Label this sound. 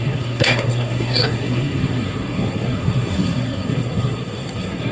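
bang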